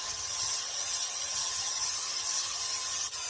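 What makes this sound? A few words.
angle grinder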